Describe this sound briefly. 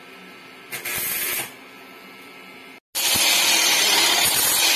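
Arc welder tack-welding a steel tube frame.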